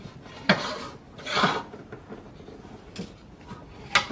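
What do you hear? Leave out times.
A bicycle truing stand with metal tubes being handled and set down on a workbench: a handful of separate clanks and knocks with some rubbing between them, as the stand is tilted into position.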